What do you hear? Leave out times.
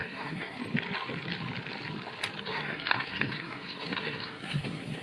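Wind buffeting a handlebar-mounted action camera's microphone while riding a Lauf Anywhere gravel bike. Tyres crunch over gravel underneath, with many small clicks and rattles.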